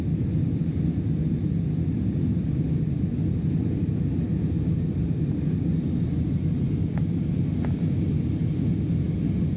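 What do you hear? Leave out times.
Airliner cabin noise during the climb: a steady low rumble of the engines and rushing air, with a thin high whine above it.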